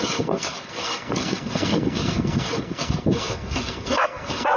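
A dog barking twice in quick succession, about three and a half seconds in.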